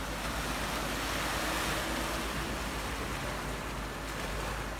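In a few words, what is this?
sea waves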